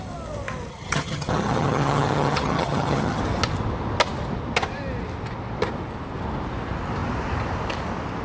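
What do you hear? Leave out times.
Skateboard wheels rolling on concrete, broken by sharp clacks of tails popping, trucks and boards striking a concrete ledge and landings, many times over.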